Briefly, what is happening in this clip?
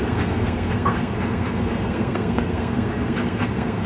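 Orange being zested on a grater: quiet, irregular short scratching strokes of the rind against the blade, over a low steady room hum.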